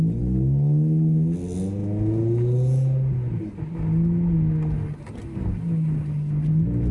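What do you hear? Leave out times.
Ford Focus ST170's four-cylinder engine, decatted and breathing through an RS Mongoose exhaust and a Pipercross Viper intake, heard from inside the cabin while driving. The engine note climbs and drops again and again as the car accelerates and eases off through the gears.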